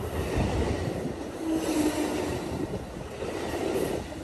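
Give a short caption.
An Amtrak passenger train passing close by.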